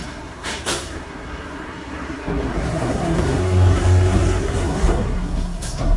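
Dralle passenger lift: a couple of light clicks, then about two and a half seconds in a steady low rumble and hum sets in and grows louder as the car starts to travel.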